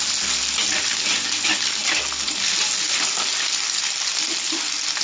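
Stir-frying in a wok: egg and sausage sizzling while a spatula scrapes and taps against the pan as the food is turned over.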